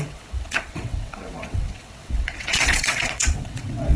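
Thin plastic protective film being peeled off a phone's screen and handled: a few scattered ticks, then a denser crackle of crinkling plastic between about two and a half and three and a half seconds in.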